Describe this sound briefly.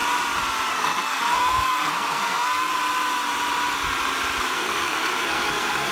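Makita electric chainsaw ripping lengthwise through a green cherry log, its motor whine sagging and wavering in pitch as the bar loads in the wood.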